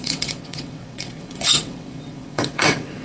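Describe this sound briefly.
Metal sections of a sonic screwdriver replica clicking and clinking as they are handled, unscrewed and set down on a glass tabletop: scattered sharp clicks.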